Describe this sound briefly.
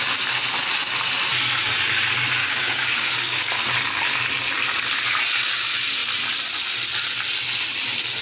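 Hot oil tempering (tadka) sizzling hard in a frying pan after curry leaves are added to fried onion, garlic, dried red chillies and cumin.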